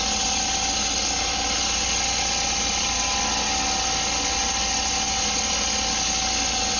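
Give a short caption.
Pressure washer engine running steadily at constant speed, one unbroken tone with no change in pitch or level.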